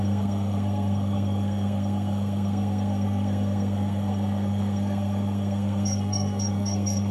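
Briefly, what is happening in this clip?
Metal lathe running while a drill bit in the tailstock chuck bores into a spinning stainless steel cylinder-liner blank.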